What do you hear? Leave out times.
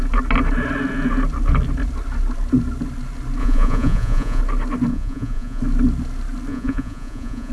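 Water splashing and gurgling along the hull of a small sailing dinghy under way, with a steady wind rumble on the microphone. Several sharp knocks and a few short creaky squeaks from the boat or its rig come through now and then.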